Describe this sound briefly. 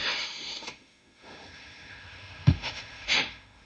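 Drywall taping knife scraping joint compound across a fiberglass-taped wall patch in several strokes.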